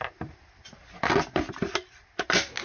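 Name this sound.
battery pack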